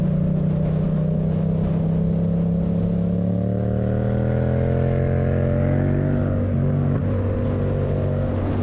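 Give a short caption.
Yamaha MT-07's parallel-twin engine through a MIVV Delta Race full exhaust, running at a steady speed.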